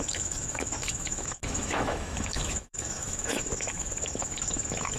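Close-miked eating sounds of someone chewing rice and curry eaten by hand: irregular wet smacks and mouth clicks, with a steady thin high-pitched tone behind. The sound cuts out briefly twice.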